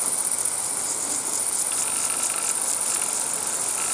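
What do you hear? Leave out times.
Meadow insects, crickets and grasshoppers, stridulating in a steady, unbroken high-pitched chorus in tall summer grass. Shorter, lower phrases come and go over it.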